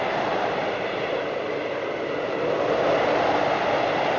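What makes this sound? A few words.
wind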